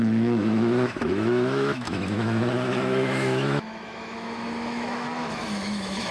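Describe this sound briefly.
Rally cars driven flat out on a stage: turbocharged four-cylinder engines revving hard, the pitch swinging up and down with throttle lifts and gear changes.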